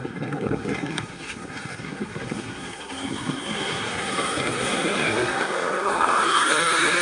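The four OS 65AX two-stroke glow engines of a large RC C-5 Galaxy model buzzing as it flies low past, growing louder; their mixed pitches dip and climb back about two-thirds of the way through, then hold steady. A noisy low rumble fills the first few seconds.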